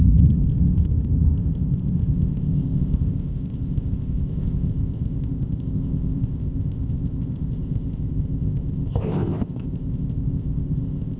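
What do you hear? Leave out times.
Steady low rumble of a car driving, heard from inside the cabin: road and engine noise.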